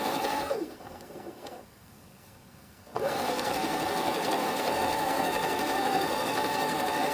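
Husqvarna Viking domestic sewing machine stitching a seam: a short run that slows with a falling whine and stops about a second in, then after a brief pause it starts again about three seconds in and runs steadily.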